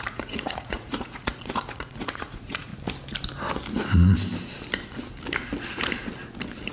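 Close-up mouth sounds of a person chewing a bite of chocolate-coated banana on a soft sponge-cake base: many small moist clicks and smacks. About halfway through comes one brief low 'mm' hum.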